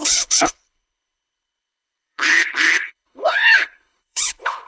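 Duck quacking: a quick run of short quacks, a pause of over a second, then single quacks spaced about a second apart.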